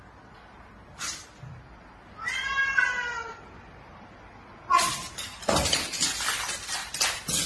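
A cat gives one drawn-out, wavering meow about two and a half seconds in. From about four and a half seconds in there is a rough, noisy flurry of scuffling as the cat and a dog tussle.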